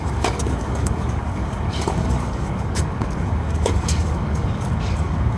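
Tennis ball struck cleanly by a racket twice, about three and a half seconds apart, with fainter pops and clicks between, over a steady low outdoor rumble.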